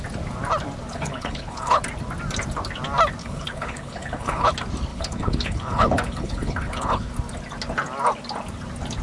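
Canada goose honking repeatedly, about a dozen loud honks at roughly one a second.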